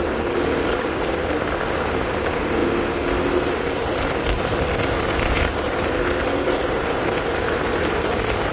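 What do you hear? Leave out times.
Honda motor scooter underway at a steady cruise: its small engine runs evenly beneath a constant rush of wind on the microphone.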